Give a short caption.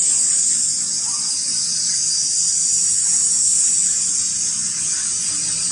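A steady, high-pitched chorus of insects shrilling without a break.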